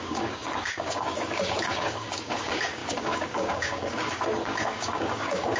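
Thick tomato sauce bubbling in a pan, with many small irregular pops, as a wooden spatula stirs through it.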